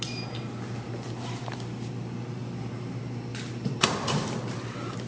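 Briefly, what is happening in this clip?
Snack vending machine running, its motor turning the spiral coil to push the selected bag of snacks forward.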